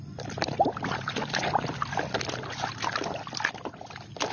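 Muddy water splashing and sloshing in a tub as a hand swishes and scrubs a mud-caked plastic toy helicopter in it. The sound is an irregular run of splashes and drips that starts about half a second in.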